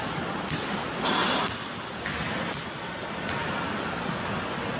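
Basketball bounced on a hardwood gym floor, a few single bounces about a second apart, over a steady hiss.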